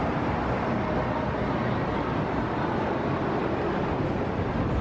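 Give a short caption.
Steady road traffic noise from passing vehicles.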